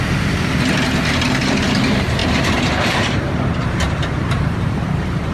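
Outdoor city ambience dominated by a steady low rumble of road traffic. A louder rush of noise swells from about a half to two and a half seconds in, and a few sharp clicks follow around three and a half seconds in.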